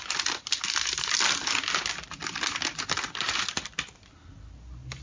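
Clear plastic bag crinkling and rustling as hands work it open to pull out the hair inside. It goes on for about four seconds, loudest about a second in, then stops.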